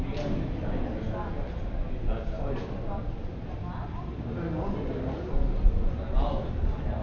some people chatting, cars passing by